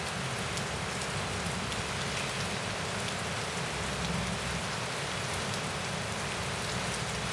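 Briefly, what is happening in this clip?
Heavy rain pouring down steadily in a severe thunderstorm.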